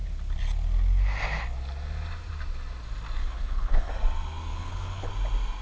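Skateboard wheels rolling over asphalt: a steady low rumble with wind buffeting the board-mounted camera, and a few light clicks and knocks about four seconds in.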